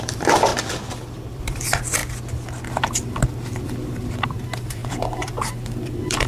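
Baseball cards being handled and slid through the hands, giving a few soft clicks and rustles over a faint steady low hum.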